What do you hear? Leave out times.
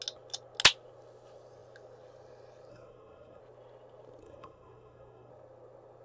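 A sparkling-water can being opened: small clicks as the pull tab is lifted.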